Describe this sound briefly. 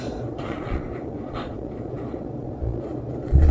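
Scissors cutting paper: a few faint, scattered snips and clicks.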